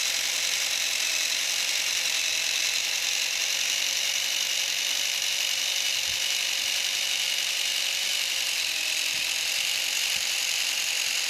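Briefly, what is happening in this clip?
Small electric motor driving a 3D-printed plastic gearbox and rear axle of a 1/24 scale RC car, running steadily with a high whine of motor and gears.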